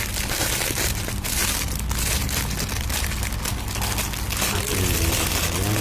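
Acoustic-electric guitar strummed with a pick through a distortion pedal into a small speaker: each strum comes out as a broad, crackly noise, over a steady low electrical hum from the amplified rig.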